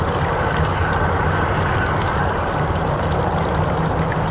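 Steady outdoor background noise: a low rumble with a hiss above it, and no distinct call or event.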